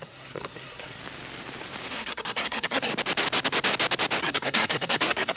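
Film projector running: a low steady hum, joined from about two seconds in by a rapid, even mechanical clatter that grows louder.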